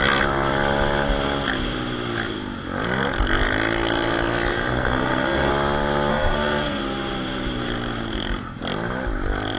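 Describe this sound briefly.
On-board sound of a pit bike engine racing over a dirt track, revving hard.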